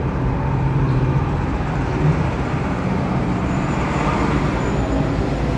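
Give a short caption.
Motor vehicle noise.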